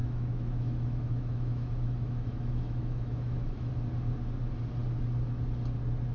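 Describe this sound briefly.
Steady low hum inside the carriage of a stationary electric express train, from its onboard equipment running while it waits.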